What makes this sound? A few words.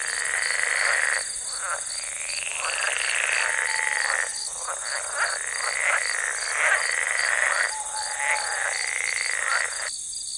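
frogs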